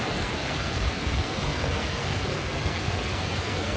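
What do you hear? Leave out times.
Steady rain falling on trees and leaves, an even hiss with no breaks.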